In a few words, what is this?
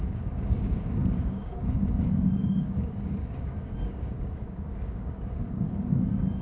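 ambient noise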